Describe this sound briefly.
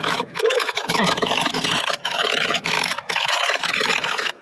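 Typing on a computer keyboard: a quick, irregular run of keystroke clicks with a few brief pauses.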